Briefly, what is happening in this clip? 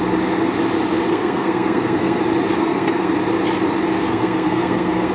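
JCB backhoe loader's diesel engine running steadily under working load, with about six sharp metallic clinks scattered through it.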